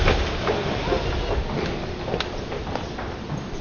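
Escalator running: a steady low rumble with scattered light clicks and knocks.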